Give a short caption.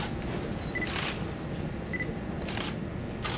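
Camera shutters clicking again and again at irregular intervals, some in quick pairs, with a few short high beeps between them, over a low room hum.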